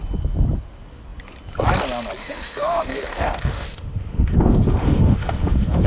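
Water splashing as a hooked smallmouth bass thrashes at the surface beside the boat, with wind buffeting the microphone and a short voice sound about three seconds in.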